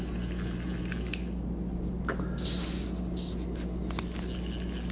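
Fingers rustling and brushing against the soft plush fur of a Hasbro FurReal Friends toy dog as it is turned around. There is a burst of rustling about two seconds in and shorter ones after it, over a steady low hum.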